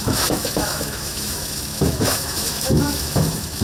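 Tteokgalbi (Korean short-rib patties) sizzling as they cook, a steady frying hiss broken by about nine sharp clacks and knocks.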